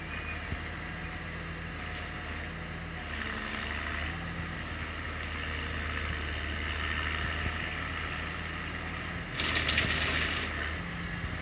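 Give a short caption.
Forestry harvester's engine running steadily.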